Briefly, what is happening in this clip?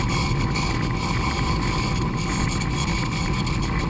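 Delta bandsaw running and cutting through a thick stack of plywood sheets, taking a series of short cuts to knock out small slivers of wood; a steady whir with the hiss of the blade in the wood.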